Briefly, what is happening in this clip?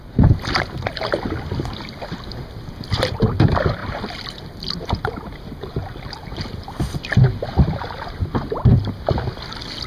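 Paddle strokes from an inflatable boat.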